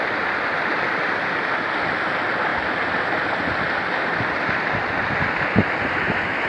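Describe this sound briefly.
River water running over shallow rapids, a steady rushing hiss, with wind buffeting the microphone in low gusts.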